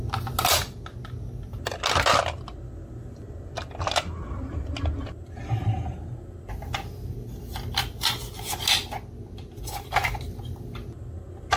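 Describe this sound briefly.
Glass marbles rolling and clattering down a wooden slope into a plastic toy garbage truck.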